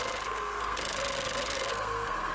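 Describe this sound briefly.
Power tool running in several bursts with short pauses, driving the threaded rod of an internal coil spring compressor so that the truck's front coil spring is squeezed down.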